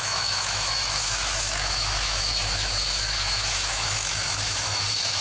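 Transall C-160R's two Rolls-Royce Tyne turboprop engines running as the aircraft rolls along the runway after touchdown: a steady high turbine whine over a low propeller drone.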